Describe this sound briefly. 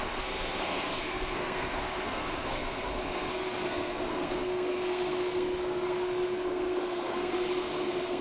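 Two GEnx-1B turbofan engines of a Boeing 787-9 running at taxi idle.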